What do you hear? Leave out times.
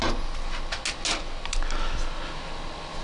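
Irregular small clicks and knocks of a removed kitchen faucet body being handled and turned over in the hands.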